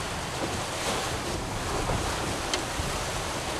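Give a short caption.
Wind and breaking ocean waves around a sailing catamaran under way, with wind buffeting the microphone.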